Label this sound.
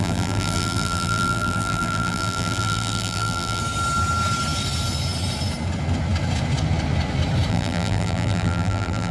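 freight train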